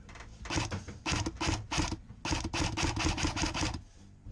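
Airsoft gunfire: about fourteen sharp clicking shots over three seconds, spaced at first, then a quick run of about six a second that stops about four seconds in.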